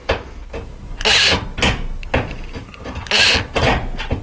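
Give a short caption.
Makita cordless drill with a screwdriver bit backing screws out of a range's sheet-metal rear panel, in four short bursts of the motor.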